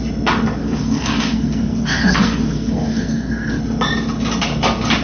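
Plastic frozen-drink pouch crinkling and rustling as it is squeezed and slush is pushed out into a glass, with scattered faint clicks and two brief thin squeaks.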